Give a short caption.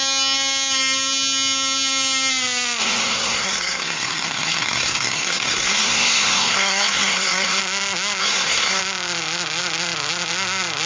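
0.1cc Nano model diesel engine running at high speed with a high buzzing whine.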